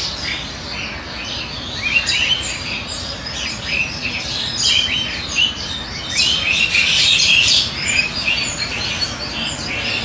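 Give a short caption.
Many small birds chirping busily, with dense short chirps overlapping throughout.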